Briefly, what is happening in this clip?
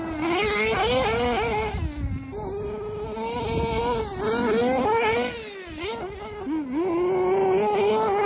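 Tamiya FR-32FX 5.2 cc two-stroke nitro glow engine of a 1/8-scale RC truggy being driven, its high-pitched buzz revving up and down over and over with the throttle.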